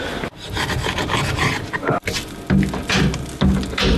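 Kitchen handling at a frying pan: rubbing and scraping with several sharp knocks in the second half, over a faint crackle of hot butter. The sound breaks off briefly twice.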